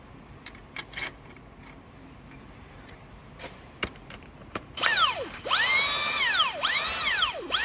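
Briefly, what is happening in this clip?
Cordless battery ratchet undoing engine bolts: a few light clicks as the socket goes on.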